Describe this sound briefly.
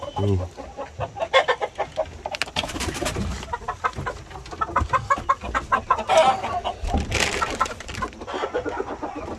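Chickens clucking, many short calls from a pen crowded with roosters.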